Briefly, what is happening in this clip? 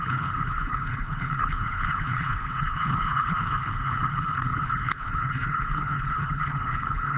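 Engine of the vehicle carrying the camera, running steadily at road speed, its pitch drifting slightly with the throttle, under a constant rush of wind on the camera.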